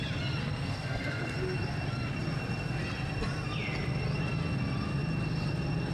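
Steady outdoor background hum, low-pitched, with a faint high whine over it. A sharp click comes just after the start, and a single short high-pitched call about three and a half seconds in falls in pitch and then holds.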